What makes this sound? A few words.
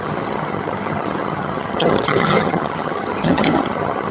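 handling noise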